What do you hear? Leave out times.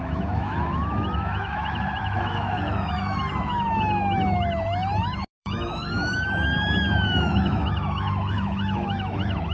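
Police car siren over a steady vehicle engine rumble.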